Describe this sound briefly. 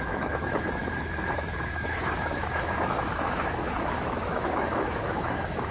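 Vehicle driving along a winding road: steady engine and road noise.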